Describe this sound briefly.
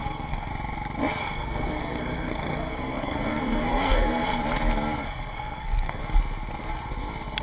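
Dirt bike engine revving up and down as it rides.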